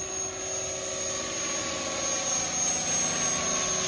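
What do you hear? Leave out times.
Radio-controlled scale MD 500D helicopter in flight, its rotor and motor running with a steady high whine.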